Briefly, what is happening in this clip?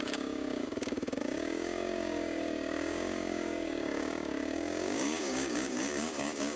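Dirt bike engine running loud, its pitch wavering up and down as it is revved.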